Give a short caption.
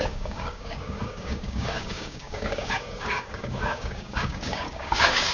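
Two dogs play-fighting, making irregular short dog noises mixed with scuffling and sharp knocks as they tussle.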